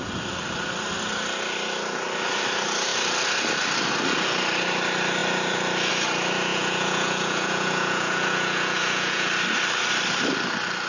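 Steady drone of a running engine, holding one pitch over a wide hiss, with a couple of faint knocks; it fades away near the end.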